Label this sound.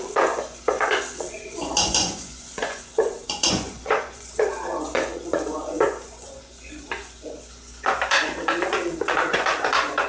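blender jar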